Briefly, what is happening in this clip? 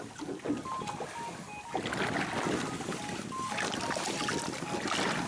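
Wind on the microphone and sea noise aboard a small fishing boat, with water washing against the hull and scattered short clicks and knocks.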